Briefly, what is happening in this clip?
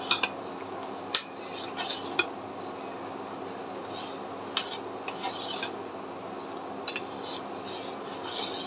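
A spoon stirring milk tea in a pot on the stove, with scattered scrapes and light clinks of the spoon against the pot over a steady hiss and faint hum.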